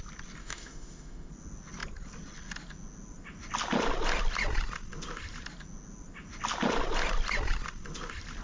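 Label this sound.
water splash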